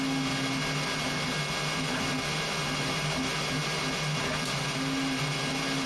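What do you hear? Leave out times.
Flashforge Adventurer 5M Pro 3D printer running a print: its motors give two low steady whines that start, stop and change as the print head moves, over a steady hiss of fans.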